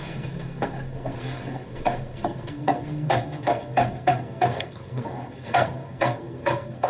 My kitchen, Reading, UK - Making dinner - Turkey Curry
I was thinking all day yesterday about everyday sounds, and had been too much on my computer all day long. To distance myself from the screen, I decided to take pleasure in making the dinner (as I often do). Standing in the kitchen I wondered how many countless times have I listened to this combination of Mark and his children chatting in the other rooms, the noise of the dishwasher, and all of the little culinary noises which result from preparing our food. This is the soundscape of my home. There is no sound I like better, the moment my key is in the door and I hear the familiar warm, woody acoustics of this place, I feel safe and happy and loved. This the soundtrack of a totally normal, completely uneventful Monday night making a curry. It is the most mundane and precious collection of little sounds I can imagine - the sound of the compost bin as I clack it open with my foot, the lovely round dings the saucepans that we bought a few years ago make when I stir in them.